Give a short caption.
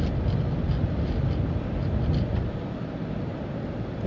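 Steady low rumble of tyre and road noise inside a moving vehicle.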